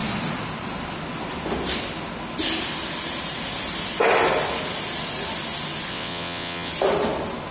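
Semi-automatic blister thermoforming machine running through a forming cycle. A steady hiss runs under three sudden hissing clunks, about two, four and seven seconds in, as its platens move.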